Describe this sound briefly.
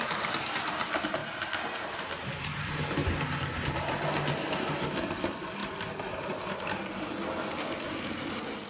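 N gauge model trains running on the layout: a small electric motor whirring, with fast, fine clicking from wheels on the track.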